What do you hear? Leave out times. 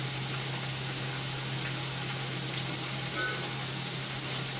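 Round potato slices deep-frying in hot oil in a kadhai: a steady frying hiss over a low steady hum.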